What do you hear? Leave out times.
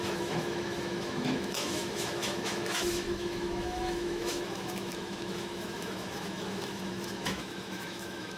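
Bakery work-room background.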